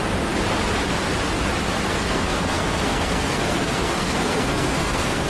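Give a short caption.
River water rushing and foaming over rocks in a steady, even rush.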